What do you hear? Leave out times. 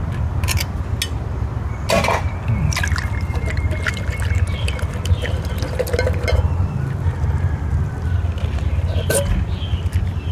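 Canned pickled mustard greens and their brine poured from a tin can into a ceramic bowl: liquid pouring, trickling and dripping, with scattered sharp clicks and knocks of the metal can.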